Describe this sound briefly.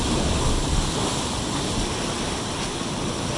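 Pacific surf breaking and washing over basalt rocks, foaming through a rocky channel.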